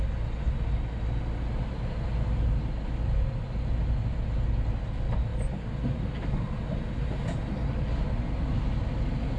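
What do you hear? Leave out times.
Scania P380 dump truck on the road: a steady low drone of engine and road noise.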